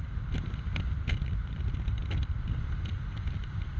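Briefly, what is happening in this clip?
Wind rushing over the open cockpit of a 2004 BMW Z4 2.5i roadster driven at speed with the top down, buffeting the microphone over steady road noise. It grows slightly louder as it goes, with scattered sharp clicks throughout.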